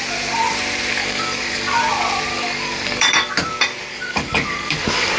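Potato and cauliflower curry sizzling in the pot, then from about three seconds in a spoon stirring it, with a series of knocks and scrapes against the pot.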